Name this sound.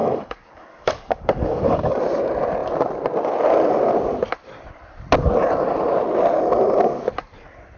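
skateboard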